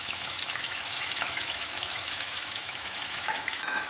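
Seekh kababs deep-frying in hot oil in a pan: a steady, dense sizzle with a constant fine crackle of bubbling oil.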